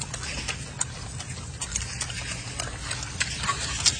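Golden snub-nosed monkeys feeding: irregular small clicks and rustles of leaves and fruit being handled and chewed, over a steady low rumble.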